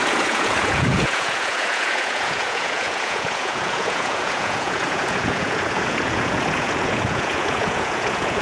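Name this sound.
stream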